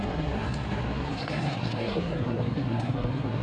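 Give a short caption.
Arc welding thin sheet steel with a stick electrode: a steady crackle from the arc over a continuous low hum, with voices faint in the background.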